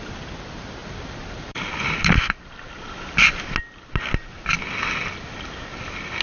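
Wind and lapping lake water. After a sudden cut, a quick run of about six sharp, close knocks and rustles comes from hands handling fishing gear and a soft-plastic bait right at the microphone.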